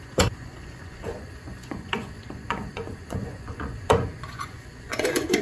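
A wooden spoon knocks and scrapes against a glass jar and a small saucepan while tomato paste is scooped into the pan: a run of irregular sharp taps, two of them louder. A quick cluster of clicks comes near the end.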